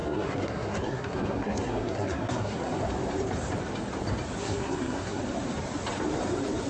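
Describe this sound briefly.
12-inch gauge miniature railway train running along the track: a steady rumble from the coach, with sharp, irregular clicks as the wheels pass over the rail joints.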